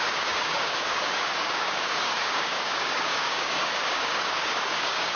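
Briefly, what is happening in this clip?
Waterfall cascade: water rushing over rock ledges close by, a loud, steady rush.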